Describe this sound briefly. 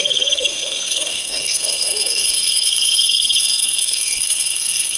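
Night insect chorus of crickets and bush crickets chirping in a steady rhythm.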